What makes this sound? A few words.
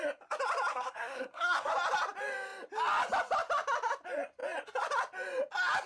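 laughter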